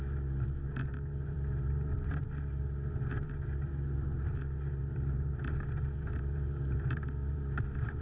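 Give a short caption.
Boat engine running steadily.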